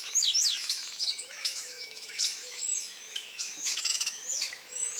Soundscapes > Nature
Forest atmosphere 011(localization Poland)
birdsong, natural, soundscape, forest, rural, wild, atmosphere, outdoor, Poland, peaceful, nature, environmental, calm, birds, field-recording, ambience, ambient, background, European-forest